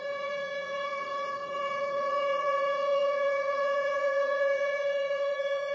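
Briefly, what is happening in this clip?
Tornado siren wailing.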